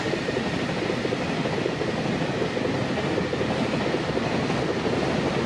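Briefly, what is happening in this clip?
An electric freight train hauled by an EF210 locomotive passes close by with a long string of container wagons.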